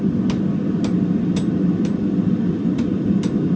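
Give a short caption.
Hand hammer blows on a red-hot billet of chainsaw chain on an anvil, being forge-welded into damascus steel.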